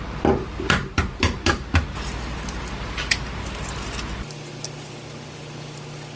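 A boiled egg tapped sharply about six times in quick succession against a hard surface to crack its shell. Later come a few faint crackles as the shell is peeled off.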